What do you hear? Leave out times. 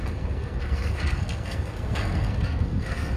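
Wind buffeting the microphone as a bicycle rides along, a steady rumble with scattered light clicks and rattles from the bike.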